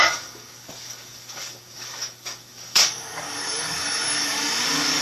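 Two sharp clicks, one near the start and one about three seconds in, with a few light knocks between them; after the second click a wood lathe's motor starts and hums steadily, rising gradually in level and pitch as it spins up.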